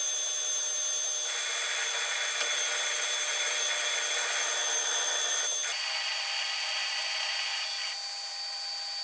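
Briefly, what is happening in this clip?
Small metal lathe running at raised spindle speed for a fine finishing pass on a steel part, a steady whine with several fixed tones.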